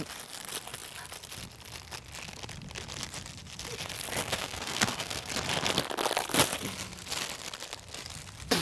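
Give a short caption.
Plastic bag of cake mix being crinkled and tugged as it is struggled with and torn open.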